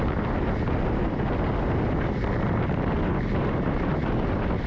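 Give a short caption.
Wind buffeting a helmet- or bike-mounted action camera's microphone while a mountain bike rides along a gravel road, with a steady rumble of tyres on gravel and a constant fine rattle of stones and bike parts.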